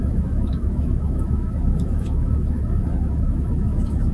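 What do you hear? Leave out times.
Steady low rumble of a car running while parked, heard from inside the cabin.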